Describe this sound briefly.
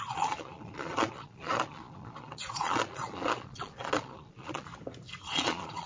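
A person chewing crushed ice close to the microphone: dense, irregular crunches.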